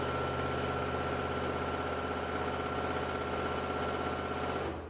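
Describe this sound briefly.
Electric sewing machine stitching through a quilt.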